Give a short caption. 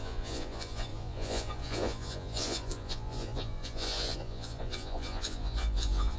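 Close-miked chewing and crunching of a mouthful of rice and stir-fried food, with many small clicks of wooden chopsticks against a ceramic bowl.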